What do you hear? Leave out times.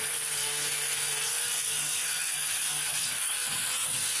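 Light knocks and handling clatter.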